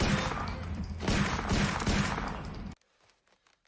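Rapid, sustained gunfire: a dense burst of shots lasting about three seconds that cuts off abruptly, followed by near quiet.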